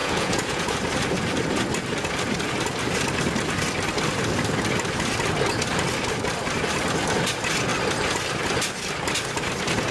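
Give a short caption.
Old stationary engines with big flywheels running together, with sharp, irregular firing knocks over a steady mechanical clatter.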